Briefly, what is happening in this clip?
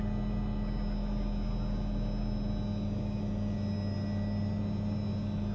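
Helicopter running steadily, heard from inside the cockpit: a constant drone with a strong low hum.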